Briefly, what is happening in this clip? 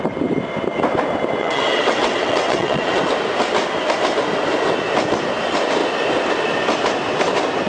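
CSR electric multiple unit train passing close by, its wheels clicking over the rail joints.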